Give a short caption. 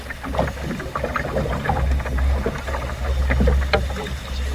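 Choppy waves slapping and splashing against a small boat's hull at irregular moments, with wind buffeting the microphone as a heavy low rumble.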